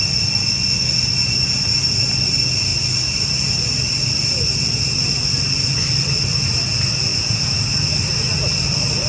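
Steady high-pitched drone of a forest insect chorus, with a low steady hum beneath it.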